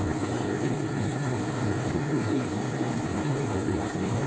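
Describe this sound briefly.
Triple roll mill running, its steel rolls turning and grinding a thick paste between them: a steady machine drone with several held tones.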